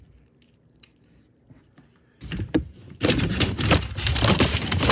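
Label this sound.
phone handling noise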